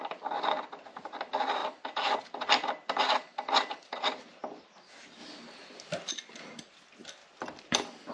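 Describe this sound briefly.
Bursts of rapid ratcheting clicks and metallic clinks from a hand tool unscrewing the pedal and crank arm from an e-bike's crank axle.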